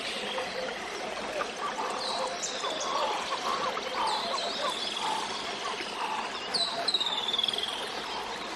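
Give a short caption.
Forest ambience of many birds chirping and calling.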